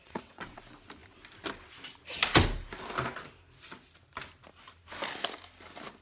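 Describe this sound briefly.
Scattered clicks and knocks of someone moving about and handling things in a room.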